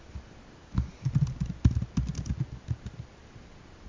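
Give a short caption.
Typing on a computer keyboard.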